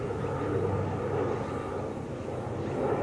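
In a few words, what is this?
vehicle engine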